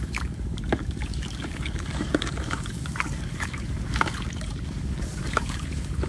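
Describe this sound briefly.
Feet wading through the shallow water of a flooded rice paddy: sloshing with scattered short splashes, over a steady low rumble.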